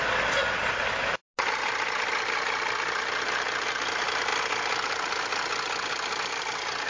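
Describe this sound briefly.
Heavy diesel truck engine, a Caterpillar C15 straight-six, running as the tractor maneuvers.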